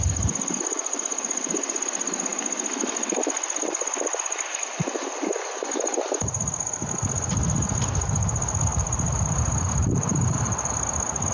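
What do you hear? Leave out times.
A steady, high-pitched trilling chorus of insects, unbroken throughout.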